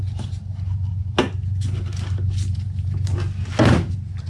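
Plastic clicks, taps and rustling as gloved hands handle a car headlight housing and fit bulbs into it, with one loud knock about four seconds in, over a steady low hum.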